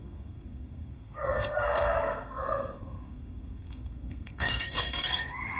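Small scissors snipping through the rim of an aluminium Pepsi can bottom: a quick run of sharp metallic clicks and crunches near the end, the loudest sound. Before it, about a second in, a drawn-out pitched call sounds in the background.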